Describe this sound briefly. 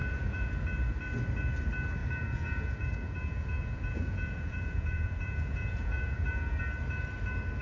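Long freight train rolling past: a steady, dense low rumble of wheels on rail, with thin, steady high-pitched tones ringing over it.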